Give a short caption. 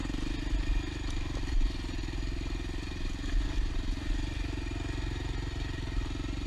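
Honda XR250 dirt bike's single-cylinder four-stroke engine running at steady low revs on the move, with a few sharp knocks from the bike over bumps.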